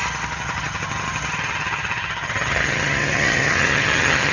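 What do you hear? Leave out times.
Mitsubishi walk-behind rotary tiller's small engine running steadily as it churns garden soil.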